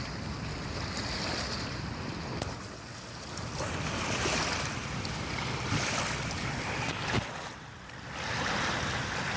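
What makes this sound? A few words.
waves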